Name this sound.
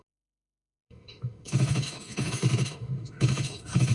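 gunfire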